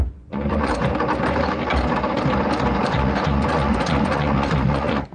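Electric sewing machine stitching at a steady pace in one continuous run, starting about half a second in and stopping just before the end, after a few clicks at the start.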